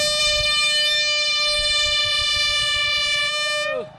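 Handheld air horn sounding one long, steady, loud blast, its pitch sagging as it cuts off near the end. It is the start signal for the competition, given straight after a one-two-three countdown.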